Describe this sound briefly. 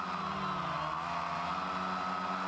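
Quadcopter's electric motors and propellers running close up: a loud, steady whine whose pitch wavers and dips several times as the throttle changes.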